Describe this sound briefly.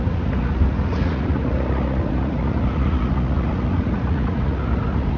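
Steady low outdoor rumble, heaviest in the bass, with no siren tone standing out.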